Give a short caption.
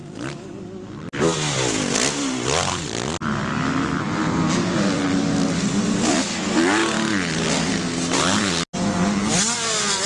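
Motocross bike engines revving hard on a dirt track, the pitch climbing and dropping again and again through gear changes and throttle-offs as the bikes pass. The sound cuts abruptly several times between passes.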